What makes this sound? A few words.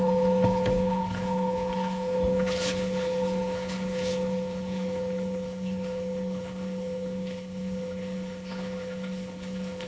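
singing bowl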